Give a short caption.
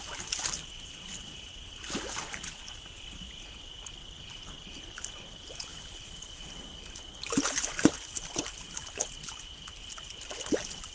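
Water sloshing and splashing as a black bear wades and wallows in a small pool, with several sharper splashes among gentler sloshing, over a steady high-pitched tone.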